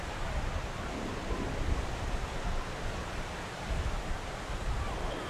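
Wind buffeting the microphone over a steady wash of beach surf, with uneven low rumbles from the gusts.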